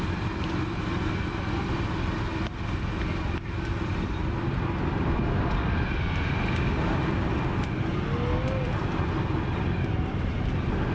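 Steady roadside traffic noise: a constant low rumble of passing vehicles.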